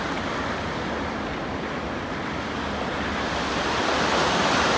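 Waves washing on the shore, a steady rushing that eases slightly midway and swells again near the end.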